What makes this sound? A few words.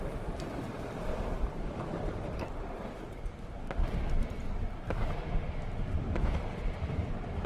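longboard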